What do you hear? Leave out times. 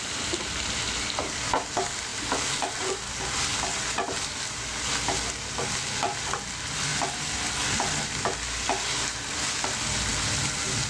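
Chopped onions, green chillies and freshly added tomatoes sizzling in oil in a non-stick pan.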